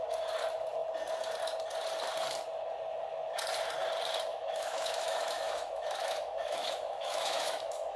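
Small electric motor and plastic gearbox of an RC toy dump truck whining as it drives, over a steady high whine, with a grinding, clattering gear noise that swells and fades every second or so.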